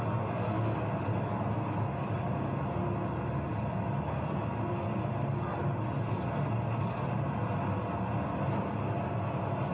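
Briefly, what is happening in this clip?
Steady low engine rumble of motorcade SUVs pulling up and idling, with faint scattered clicks, heard through a television's speaker.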